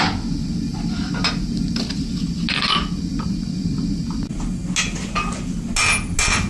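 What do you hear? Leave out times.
A few scattered clinks of tools on the anvil.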